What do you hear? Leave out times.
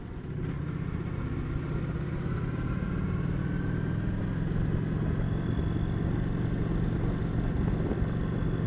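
Cruiser motorcycle's engine running as it rides along, with wind rush.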